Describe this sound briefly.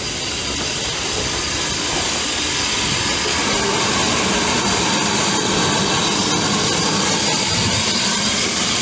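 Steam locomotive and a goods train passing close by.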